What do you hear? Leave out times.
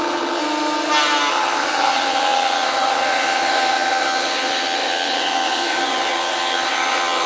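Makita 2012NB portable thicknesser's 1650-watt motor and cutter block running with a high whine.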